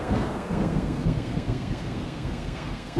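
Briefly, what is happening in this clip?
Thunder.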